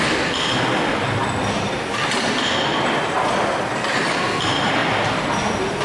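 Hathorn Davey horizontal steam pumping engine running slowly: a steady mechanical clatter of motion and valve gear, with a pattern that repeats about every two seconds.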